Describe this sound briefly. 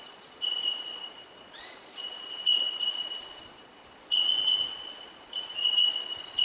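A chorus of bell miners (bellbirds) giving ringing 'tink' notes on one high pitch. The many birds overlap into an almost unbroken run of pings that swells and fades, with brief lulls.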